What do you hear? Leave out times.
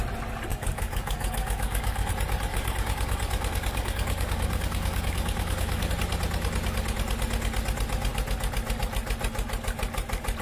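Tractor engine idling with a rapid, even chugging beat.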